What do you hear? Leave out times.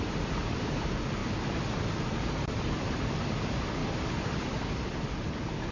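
Small waterfall cascading over rocks into a pool: a steady, even rush of water.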